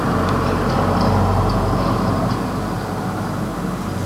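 A steady low rumble under a hiss, swelling a little through the middle and easing near the end, with a few faint light ticks.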